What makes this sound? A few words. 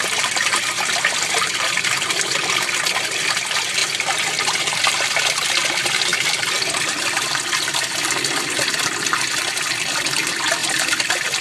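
water trickle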